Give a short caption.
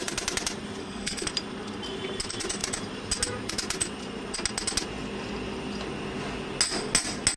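Runs of sharp taps and clicks, hard tools and bits of broken mortar knocking, as old mortar and debris are chipped and picked out of a floor-drain opening in a tiled floor, over a low steady hum.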